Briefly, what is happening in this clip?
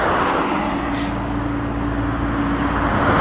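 Road vehicles pass close by one after another, each swelling and fading.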